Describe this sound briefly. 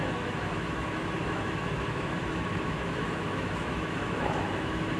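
Steady mechanical hum with faint voices under it.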